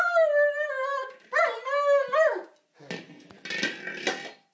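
German Shepherd giving two long, wavering howling whines, the second falling away at the end, upset at not being able to puncture a plastic buoy. Then a second or so of rough, noisy scuffling as he goes at the buoy.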